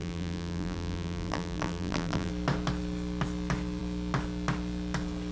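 Chalk clicking and tapping on a blackboard as a line is written: a run of short, sharp, irregular clicks starting about one and a half seconds in, over a steady electrical hum.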